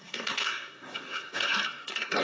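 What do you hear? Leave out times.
Metal clinks and scrapes of a wrench against a bolt and the engine mount's steel bracket as the mount bolts are started by hand.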